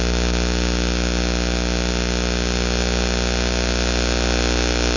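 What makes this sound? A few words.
electrical hum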